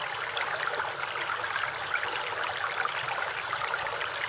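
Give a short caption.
Shallow stream rushing over and between rocks, a steady gush of water.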